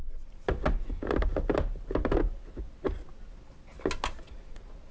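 Hard plastic DeWalt ToughCase cases clacking and knocking as a small bit case is pushed and worked into its slot in a larger organizer without seating right. It is a run of sharp clicks and knocks, with a few quick rattling clusters in the middle.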